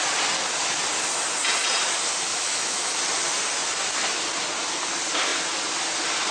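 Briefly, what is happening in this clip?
Positive-and-negative (reverse) twist barbed wire machine running, a steady noisy rush with faint mechanical clicks now and then as it twists the strand wire and wraps the barbs.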